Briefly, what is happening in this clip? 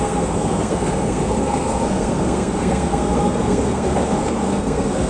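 Electric tram running along its street track, heard from on board: a steady rumble of steel wheels on the rails.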